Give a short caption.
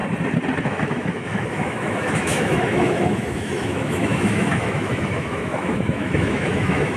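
EMU local train approaching and passing close by.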